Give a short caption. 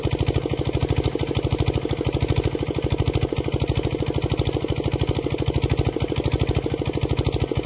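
Air compressor running steadily with a rapid, even pulse, under the hiss of a compressed-air spray gun spraying paint.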